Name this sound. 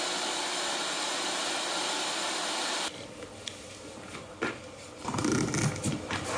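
paint sprayer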